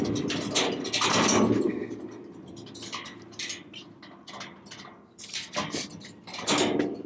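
Wheeled stainless-steel hopper rolling on its casters over concrete, its metal frame rattling, with a loud clunk about one and a half seconds in and scattered knocks and clicks as it is pushed into place over the press basket.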